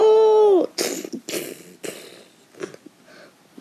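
A child's voice acting out a dinosaur's dying cry: one long, held wail that cuts off suddenly under a second in. A few faint breaths and small clicks follow.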